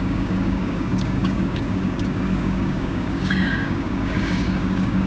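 Steady low hum of an idling car engine, with a few faint clicks of chewing and the fork on top.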